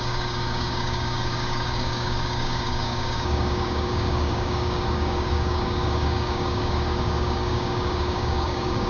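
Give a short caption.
Metal lathe running while a boring bar cuts the inside of a steel tube, a dense steady hiss over the machine's hum.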